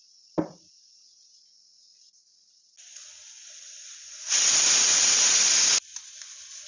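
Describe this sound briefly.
Aluminium stovetop pressure cooker whistling on a gas flame.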